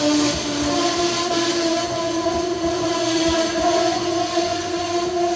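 Amtrak stainless-steel passenger train passing close by at speed: a steady rumble with a steady high tone running over it, and wheels clacking over the rail joints in pairs about once a second.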